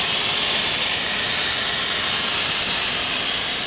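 Foam applicator spraying cleaning foam onto a wall: a steady hiss that eases slightly near the end.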